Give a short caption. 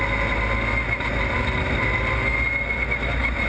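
Formula Mazda race car's Mazda rotary engine running hard, heard from the onboard camera, its pitch rising and falling as the driver works through the corners. Heavy low wind rumble runs under it.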